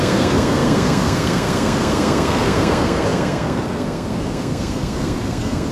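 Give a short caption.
Ocean surf breaking and washing up around the feet in the shallows, with wind buffeting the microphone.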